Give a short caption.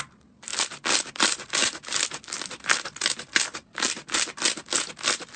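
Hands squeezing, pressing and stretching slime, making quick runs of sticky clicks, pops and crackles, with a few short pauses and abrupt changes in the sound as one slime gives way to another.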